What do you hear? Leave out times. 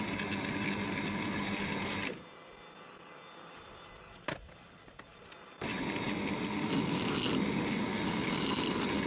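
Woodturning lathe running steadily while a tool cuts a spinning blank of melted crayon wax into shavings.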